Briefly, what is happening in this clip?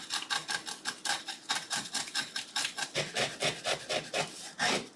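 Kitchen knife scraping scales off a whole fish on a bamboo cutting board.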